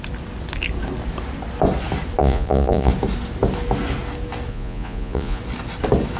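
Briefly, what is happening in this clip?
Marker writing on a whiteboard.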